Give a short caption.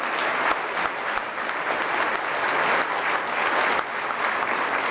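Church congregation applauding steadily right after a sung gospel number ends.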